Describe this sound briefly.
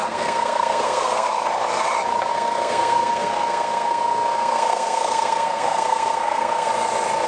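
Oscillating edge belt sander running with a steady whine, its pitch dipping slightly each time a wooden piece is pressed against the sanding belt.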